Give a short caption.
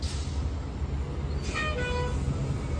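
MTA city bus passing close through an intersection, its engine running and getting louder as it pulls by, with a faint whine that rises slightly as it accelerates.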